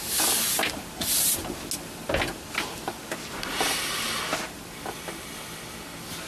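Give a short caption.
Handling noises close to the microphone: scattered light clicks and knocks with several short bursts of rustling hiss.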